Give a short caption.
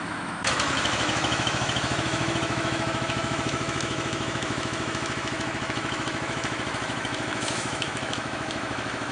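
An engine running steadily, a low drone.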